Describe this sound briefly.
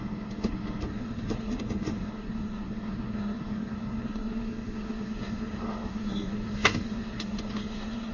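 Truck engine running steadily, heard from inside the cab.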